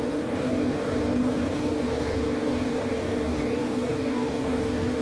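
Steady machine hum with an even hiss, two low tones held unchanged throughout.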